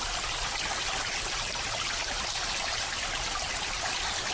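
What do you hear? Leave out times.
Steady, even rushing noise like a trickling stream, unchanging throughout.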